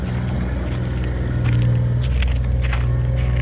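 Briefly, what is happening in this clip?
Skid-steer loader engine running under changing load as the machine drives over and crushes a collapsed above-ground pool, with repeated crunching and cracking of the pool's metal walls and frame.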